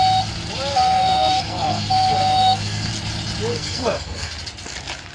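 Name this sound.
reversing alarm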